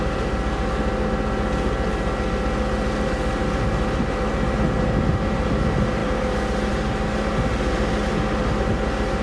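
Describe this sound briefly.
Steady drone of the car ferry MV Queen of Cumberland under way, heard on its stern deck: a low engine rumble with several steady machinery hums above it.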